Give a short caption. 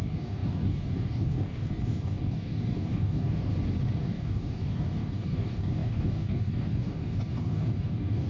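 Steady cabin roar inside a Boeing 777-200 climbing out after takeoff: engine and airflow noise, heaviest in the low rumble, with a faint steady high tone above it.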